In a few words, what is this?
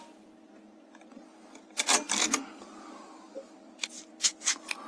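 air rifle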